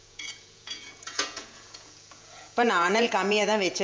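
Cashews deep-frying in hot oil in a steel pan, a faint sizzle with a few scrapes and taps of a metal slotted spoon stirring them. Near the end a woman begins speaking loudly over it.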